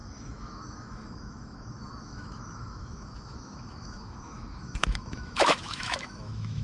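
Insects chirping steadily in the background. About five seconds in comes a short splash and patter as the tiny bass is dropped back into the pond. Near the end a steady low hum comes in.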